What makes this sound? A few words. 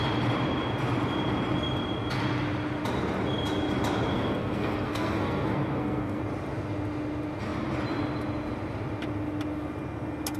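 machinery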